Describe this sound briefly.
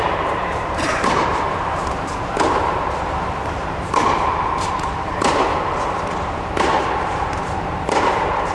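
Tennis ball struck by a racket and bouncing on a hard indoor court during a groundstroke drill.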